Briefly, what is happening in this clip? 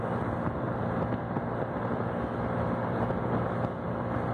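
Hero Glamour motorcycle's 125 cc single-cylinder engine running hard at about 100 km/h, over a steady rush of wind and road noise.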